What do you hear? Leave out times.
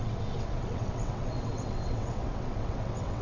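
Steady low background rumble with faint bird chirps scattered through it.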